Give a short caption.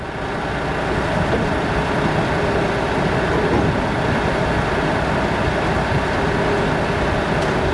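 Forklift engine running steadily at close range while it works a lumber bundle off a flatbed trailer.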